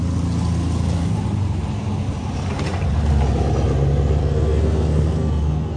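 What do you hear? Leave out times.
Scania 164 580's V8 diesel engine running under load as the truck pulls away and drives past.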